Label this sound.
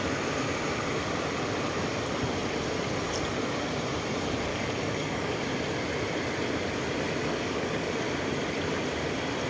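flowing water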